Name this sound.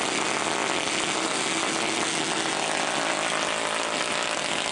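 electric spark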